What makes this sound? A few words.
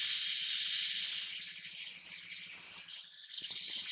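angle grinder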